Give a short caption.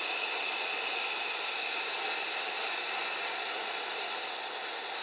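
Plasma cutter cutting through steel plate: a loud, steady hiss of the torch's air and arc.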